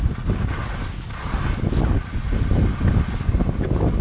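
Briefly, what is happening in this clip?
Wind buffeting the skier's camera microphone while skiing, with skis scraping over wind-crusted snow.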